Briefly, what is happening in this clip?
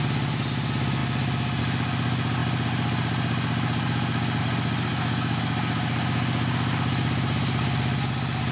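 Engine of a tractor-mounted sawmill running steadily at an even speed, with a constant low hum and no pauses.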